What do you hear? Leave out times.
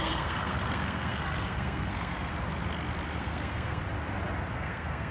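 Horn of an approaching Hitachi HBU-20 diesel locomotive: two long blasts.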